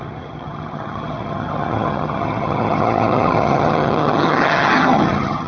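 A car approaching and passing by: engine and tyre noise grow steadily louder, peak as it goes past about four and a half seconds in, and fall away sharply as the engine note drops in pitch.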